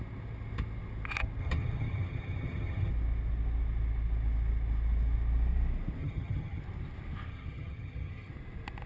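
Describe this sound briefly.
Single-engine light aircraft's piston engine running with its two-blade propeller turning while the aircraft taxis.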